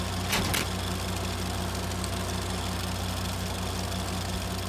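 Two sharp camera-shutter clicks about a quarter second apart, about half a second in, over a steady low hum that pulses evenly.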